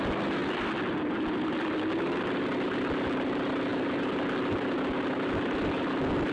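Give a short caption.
NASCAR stock car's V8 engine running loud.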